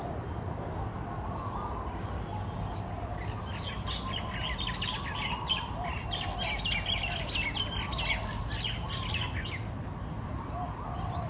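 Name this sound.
bird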